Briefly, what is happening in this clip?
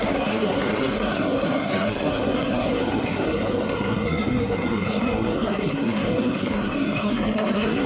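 Diesel engine of a JCB 3DX backhoe loader running close by.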